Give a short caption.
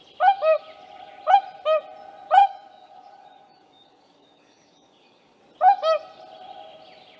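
Whooper swan calling.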